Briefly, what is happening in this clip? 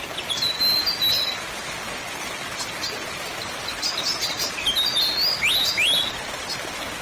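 Sunda pied fantail calling.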